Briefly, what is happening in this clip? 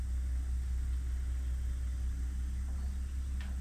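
Excavator engine running steadily as a low rumble during debris clearing.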